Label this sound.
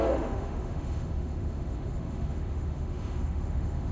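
train horn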